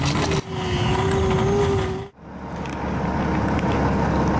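Steady vehicle noise with a low rumble and hiss, in short clips that cut off abruptly about one second and two seconds in; a wavering tone runs through the middle clip.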